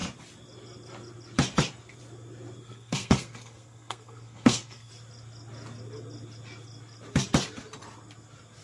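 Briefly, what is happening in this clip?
Punches landing on a heavy punching bag.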